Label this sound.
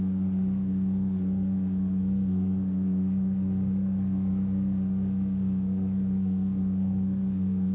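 jet ski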